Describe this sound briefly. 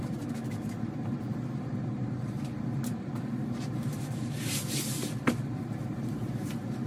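Fabric quilt blocks rustling as they are handled and patted flat onto a design wall: three brief swishes with a couple of light taps. A steady low hum runs underneath.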